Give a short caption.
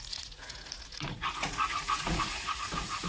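Butter and flour sizzling in a non-stick pan as a roux.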